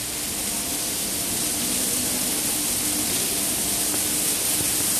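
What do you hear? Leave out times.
Floodwater pouring down a metro station staircase.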